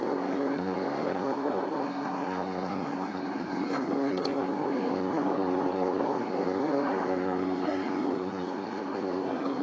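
Small camera drone's propellers humming steadily: several held tones over a hiss. One short high chirp comes about four and a half seconds in.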